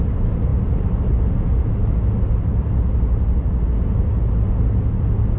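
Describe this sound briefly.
Cab-interior sound of a 2024 Silverado HD's 6.6-litre gas V8 pulling away at part throttle through the 10-speed Allison automatic.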